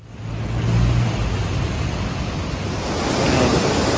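Steady wash of surf with low wind rumble on the microphone.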